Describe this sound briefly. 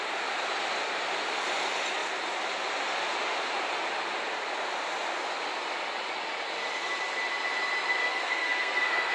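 Slow-moving train, an HD300 hybrid shunting locomotive pushing an EF66 electric locomotive and a container flat wagon, rolling on curved track with steady running noise.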